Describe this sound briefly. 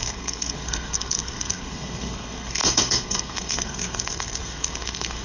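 Plastic shrink-wrap being picked at, torn and crinkled off a cardboard board-game box, with handling of the box.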